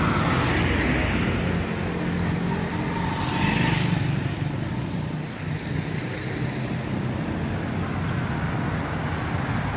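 Road traffic on a rain-wet street: cars driving past with tyres hissing on the wet asphalt, one passing loudest about four seconds in.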